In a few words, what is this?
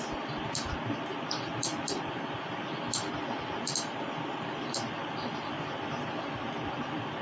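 computer mouse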